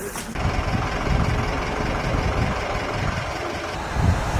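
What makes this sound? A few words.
wind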